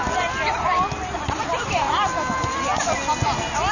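Many children's voices calling and chattering together, indistinct, with sharp thuds of soccer balls being kicked on grass, the loudest about three seconds in.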